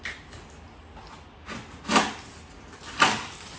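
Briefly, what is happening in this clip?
Long cardboard flat-pack box being handled, its top flap pulled open: a few short scraping, rustling knocks of cardboard.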